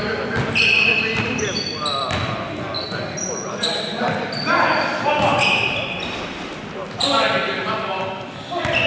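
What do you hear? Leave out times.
Live sound of an indoor basketball game: the ball bouncing on the hardwood floor and players' indistinct shouts and calls, with short high squeaks from shoes. It all echoes in a large gym.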